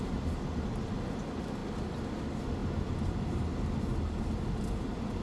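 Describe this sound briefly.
Car's engine and tyre noise heard from inside the cabin while driving, a steady low rumble.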